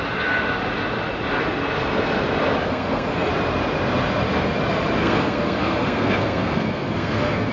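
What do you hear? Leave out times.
Jet engines of an Airbus A320-family airliner climbing away after takeoff: a steady loud roar with a high whine that slowly falls in pitch as the plane moves off.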